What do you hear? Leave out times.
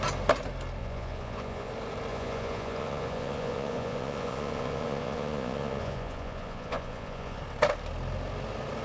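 Valtra tractor's diesel engine running steadily while its hydraulic forestry crane works.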